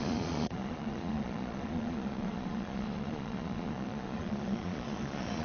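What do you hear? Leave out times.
Freight train running past, its locomotive drone steady.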